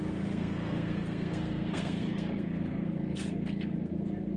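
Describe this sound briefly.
Steady machine hum inside a food trailer.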